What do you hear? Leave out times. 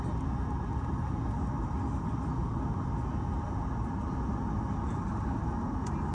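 Cabin noise over the wing of a Boeing 737-8 MAX landing: the steady roar of its CFM LEAP-1B engines and airflow.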